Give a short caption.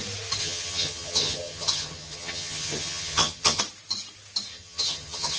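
Perforated metal spatula scraping and clicking against a wok as egg, shredded chicken and cabbage are stir-fried, over a steady sizzle. The clatter comes in runs of quick strokes, with a low steady hum underneath.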